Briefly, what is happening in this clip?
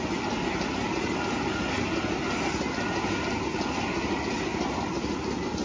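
Steady running noise of milking-parlour machinery, with water spraying from a hose spray gun as the cows' legs and udders are washed.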